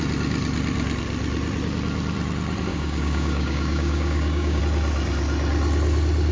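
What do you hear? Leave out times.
Twin-turbocharged Mercedes-Benz M119 V8 idling steadily on its first start after the build.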